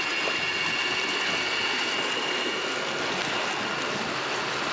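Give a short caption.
Water rushing along the hull of a small wooden skiff under way on a Torqeedo 1003 electric outboard.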